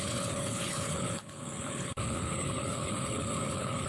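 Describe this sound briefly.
Steady drone of a motor running, with a constant hum.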